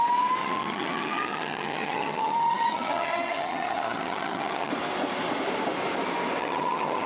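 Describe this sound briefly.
Electric commuter train rolling along the platform with a steady rumble of wheels on rails. After a cut, an electric multiple unit pulls away, and its traction motors give a series of rising whines that climb in repeated steps as it accelerates.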